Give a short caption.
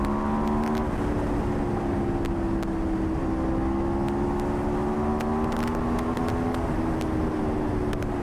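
Aprilia RSV4 RR's V4 engine pulling hard at highway speed, its pitch climbing slowly in several long stretches with short dips between them as it shifts up, over the rush of wind.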